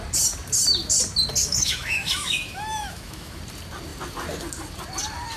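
Short animal chirps: a run of brief, noisy scuffling bursts in the first two seconds, then two rising-and-falling chirping calls, about three and five seconds in.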